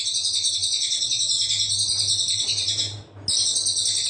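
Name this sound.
songbird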